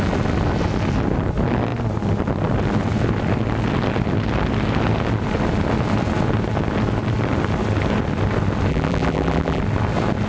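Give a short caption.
Quadcopter drone's motors and propellers whirring with a steady low hum, heard from the camera mounted on the drone, with wind rushing over the microphone.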